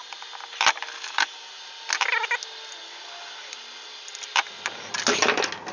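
Welded plastic case of a stun gun cracking and snapping as a large flat-blade screwdriver pries its seam apart: sharp separate cracks and clicks, with a quick cluster of them about two seconds in. A short voice sound near the end.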